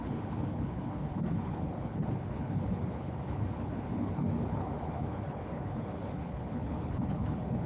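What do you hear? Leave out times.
Inside a moving InterCity 125 (Class 43 HST) Mark 3 passenger coach: the steady low rumble of the train running on the rails. Several louder knocks and bumps break through.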